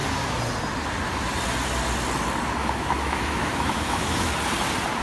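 Steady road traffic: cars and vans driving by on a busy multi-lane city road, engine and tyre noise with no single standout event.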